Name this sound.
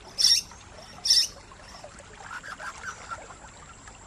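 bird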